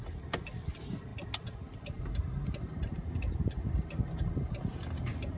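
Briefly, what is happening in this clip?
Car engine and road noise heard from inside the cabin.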